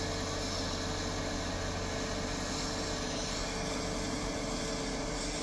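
Water pumping station running: a steady mechanical hum from the pumps under the even rush of water gushing out of an outlet pipe and splashing into the reservoir below.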